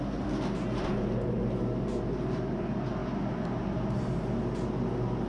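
An electric blower running steadily: a constant motor hum over rushing air.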